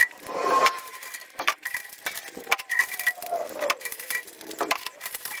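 Copper strips and tubes salvaged from solar water heater panels clattering and clinking as they are handled and dropped into a plastic tub, with repeated sharp knocks and short metallic rings.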